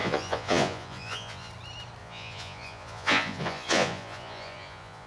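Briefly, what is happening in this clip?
Rattan swords clashing against wooden shields and each other in SCA heavy-combat sparring: sharp wooden cracks, sometimes single and sometimes in quick runs of two to five.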